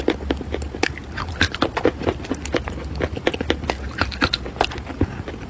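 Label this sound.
chalk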